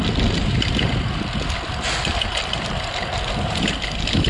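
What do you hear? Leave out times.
Wind buffeting the microphone of a chest-mounted GoPro Hero 7 Black on a moving bicycle, a steady rumbling rush.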